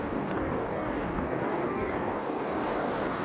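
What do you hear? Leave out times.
Wind buffeting the microphone: a steady, loud low rumble and hiss.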